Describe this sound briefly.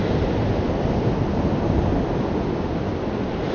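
Lake Superior waves washing against a rocky shore, mixed with wind buffeting the microphone as a steady low rumble, with a few faint clicks.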